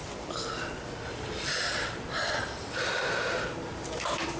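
A person's breathy gasps and sniffs, several in a row, with a couple of faint clicks near the end.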